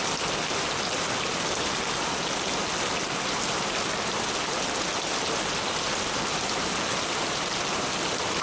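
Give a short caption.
Steady rain falling on foliage, with thunder rumbling in three spells.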